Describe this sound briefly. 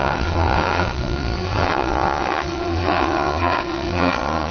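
Align T-Rex 500 flybarless electric RC helicopter in flight: the rotor blades and electric motor whine, the pitch wavering as it manoeuvres.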